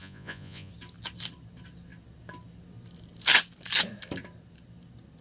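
Metal hand tools clicking and scraping on a stubborn toilet tank bolt, with scattered sharp clicks and two loud, harsh scrapes about three and a half seconds in.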